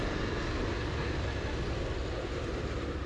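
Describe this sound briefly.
Bajaj Pulsar 220F motorcycle being ridden, its single-cylinder engine running steadily under way.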